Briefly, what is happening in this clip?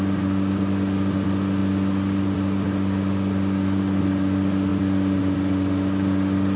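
Vehicle engine idling at a steady, unchanging pitch.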